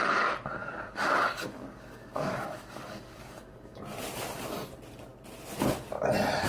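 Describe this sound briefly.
A person blowing their nose into a paper tissue, several blows.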